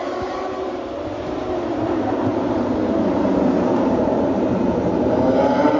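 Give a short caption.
A pack of Moto2 racing motorcycles, whose engines are Triumph 765 cc three-cylinders, passing together at speed.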